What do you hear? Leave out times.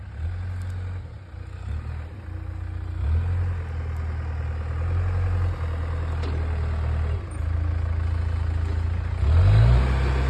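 Traverse Lift telehandler's diesel engine running under load, its speed going up and down as the boom is worked.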